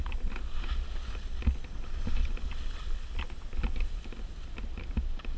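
Skis turning through heavy, wet spring slush: a scraping hiss from the edges, with a thump at each turn roughly every second, over wind buffeting the microphone.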